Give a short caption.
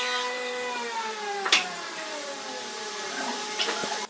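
An electric power-tool motor runs with a steady whine.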